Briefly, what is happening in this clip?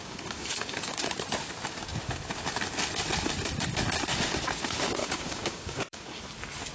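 Rustling and crackling of dry grass, leaves and twigs as a person moves through undergrowth, with irregular sharp snaps.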